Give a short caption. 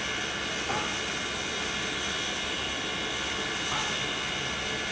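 Soviet P36 steam locomotive standing with steam venting: a steady, loud hiss with several steady whining tones running through it.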